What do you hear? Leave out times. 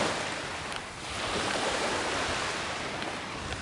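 Small sea waves breaking and washing on the shore.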